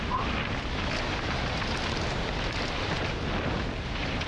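Heavy wind buffeting on a helmet camera's microphone as a downhill mountain bike runs at speed, with tyre rumble and a chattering clatter from the bike over boardwalk slats and gravel.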